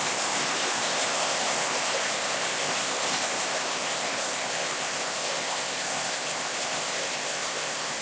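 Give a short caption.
Whitewater of a small river rushing over rock ledges and boulders in a short cascade: a steady, unbroken rush.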